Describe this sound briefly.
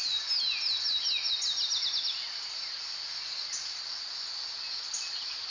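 Birds chirping and singing over a steady high-pitched insect drone.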